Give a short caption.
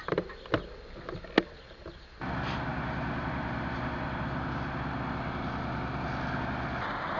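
Vehicle engine running while it drives over a bumpy dirt track, with scattered sharp knocks and clicks from the rough ground.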